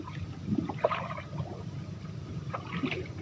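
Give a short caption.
Water sloshing and gurgling around a small boat.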